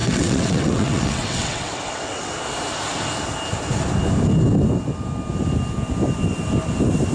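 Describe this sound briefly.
Airliner's engines running loud as the plane passes.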